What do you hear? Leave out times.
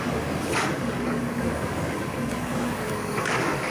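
Steady low machinery rumble at a construction site, broken by a few sharp metallic knocks.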